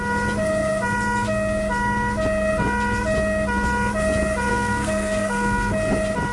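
Emergency vehicle's two-tone hi-lo siren, alternating between a lower and a higher pitch held about half a second each, over a steady low engine and road hum.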